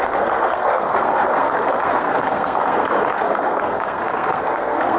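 A small crowd applauding: many people clapping at once, an unbroken patter of hand claps.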